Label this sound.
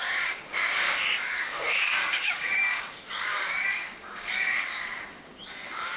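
rook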